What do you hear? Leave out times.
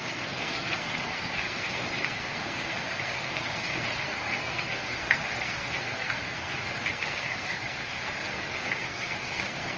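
Steady rain pattering down.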